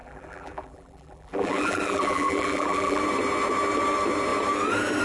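Small electric food processor switched on about one and a half seconds in, its motor whining steadily as it whips egg whites. The pitch jumps up at start-up, holds, then rises a little again near the end.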